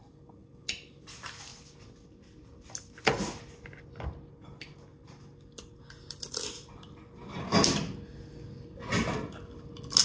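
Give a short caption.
Close eating sounds of boiled crab: chewing and lip smacks, with short cracks and crunches of crab shell bitten and pulled apart by hand.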